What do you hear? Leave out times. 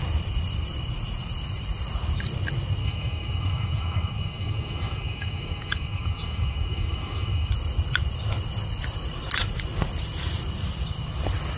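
Steady high-pitched chirring of crickets, over a low rumble, with scattered small metallic clicks from a homemade sheet-metal .22 derringer-revolver being handled and loaded with cartridges.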